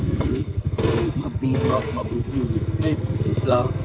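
A small engine running steadily close by, its low rumble pulsing fast and evenly, with men talking over it.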